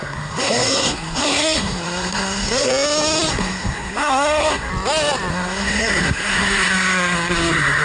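Small nitro engines of RC monster trucks revving hard, their high buzzing pitch rising and falling several times, then running at a steadier speed in the last few seconds.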